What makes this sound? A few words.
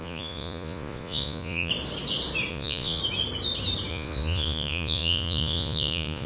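bird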